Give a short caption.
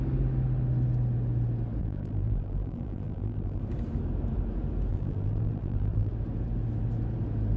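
Road noise inside a moving car on a highway: a steady low rumble.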